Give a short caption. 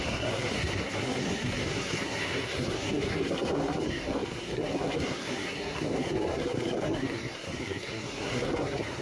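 Container freight train passing.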